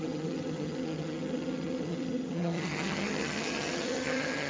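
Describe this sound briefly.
Engines of a Porsche 911 Turbo S and two sport motorcycles in a highway roll race. They drone steadily at cruising speed.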